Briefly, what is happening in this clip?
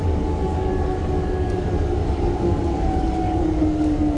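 Inside a 2008 New Flyer C40LFR compressed-natural-gas transit bus under way: engine and driveline running with a whine that climbs slowly in pitch as the bus gathers speed over most of the stretch.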